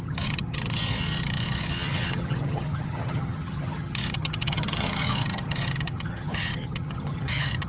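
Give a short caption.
Spinning fishing reel cranked in spurts, its gears whirring, to take up line on a hooked sturgeon swimming towards the angler. A steady low hum runs underneath.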